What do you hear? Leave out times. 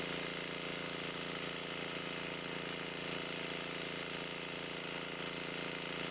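Water pump's motor running steadily at a loud, constant drone.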